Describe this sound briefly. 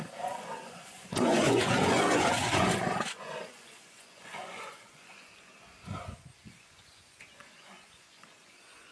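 Two tigers roaring at each other as they fight.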